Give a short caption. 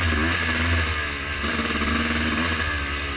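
Off-road vehicle engine revving up and falling back over and over as it rides a trail. Three sharp knocks cut through.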